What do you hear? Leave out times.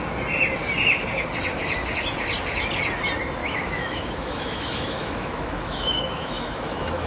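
Small songbirds singing outdoors.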